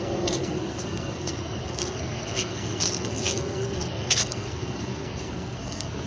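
Metrolink commuter train passing some way off, heard faintly as a steady low rumble and hiss, with scattered light clicks and taps from the phone being handled close to a chain-link fence. The sharpest click comes about four seconds in.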